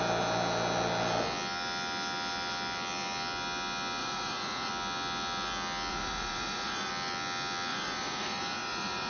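Cordless electric hair clipper buzzing steadily as it cuts hair in a low fade on the side of the head. About a second in, a lower hum drops away and it runs a little quieter.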